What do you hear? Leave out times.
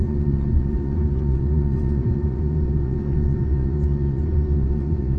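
Steady low rumble and hum inside the cabin of an Airbus A320neo as it arrives at the gate, with a few steady droning tones over the rumble.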